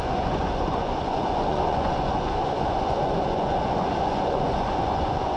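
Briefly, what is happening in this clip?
A passenger train coach rolling along the line, heard from its window: a steady rumble of wheels on the track.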